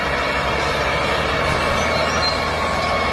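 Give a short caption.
Tractor engine running steadily with a low rumble.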